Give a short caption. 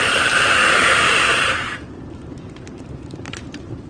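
Small scattered clinks and taps of a spoon against a ceramic cup.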